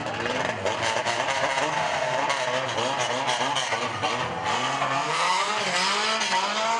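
Several banger race car engines revving together, their notes rising and falling as they accelerate and lift off, with scattered sharp knocks.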